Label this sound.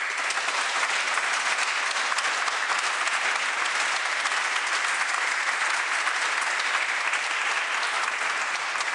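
audience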